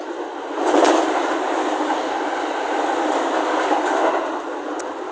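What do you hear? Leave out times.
Running noise of an E231 series commuter train heard from inside the passenger car: a steady rumble of wheels on rail.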